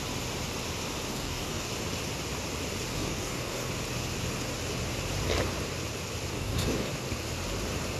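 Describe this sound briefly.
Small rocky river rushing over rocks and little cascades, a steady even rush of water.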